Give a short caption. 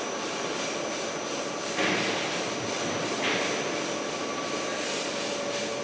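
Cable tray roll forming machine running, its forming rollers and gears turning as a perforated steel sheet feeds through: a steady machine hum with a faint whine.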